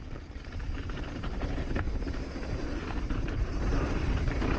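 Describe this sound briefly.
Mountain bike ridden down a dirt trail: steady wind rush over the mic, with tyres and frame rattling over the ground and a few sharp knocks.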